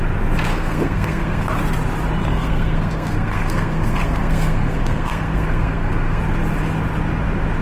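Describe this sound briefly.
Cardboard product box being handled and opened: light scraping and rustling of card as the inner tray slides out and an insert is lifted.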